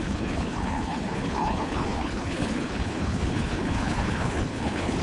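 Steady wind rumble on the microphone mixed with surf on the beach, with two faint short calls in the first couple of seconds.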